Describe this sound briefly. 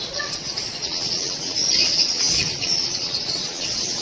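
Dense, high-pitched chorus of insects chirping, continuous with small swells in level.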